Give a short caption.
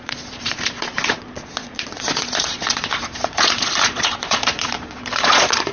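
Chocolate bar wrapper crinkling and tearing as it is unwrapped by hand.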